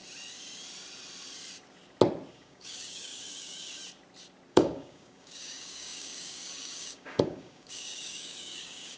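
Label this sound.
toy robot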